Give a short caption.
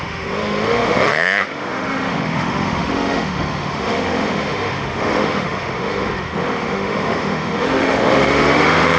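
Yamaha YZ250F's four-stroke single-cylinder engine running under throttle, revving up and down through the gears.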